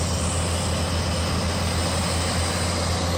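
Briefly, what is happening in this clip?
Diesel engine of a Wacker Neuson WL32 mini loader running steadily under load while it drives a front-mounted Pronovost snow blower.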